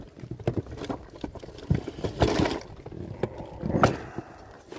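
Fishing gear being handled in an inflatable boat: a string of irregular knocks and bumps, with a rustle of a fabric tackle bag about two and a half seconds in and a sharper one about four seconds in.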